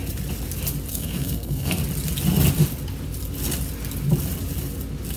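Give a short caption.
Pine greenery picks and a grapevine wreath being handled: irregular rustling and crackling, with scattered small clicks as stems are pushed in and shifted.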